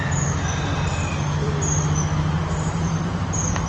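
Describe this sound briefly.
Outdoor ambience by a fishing pond.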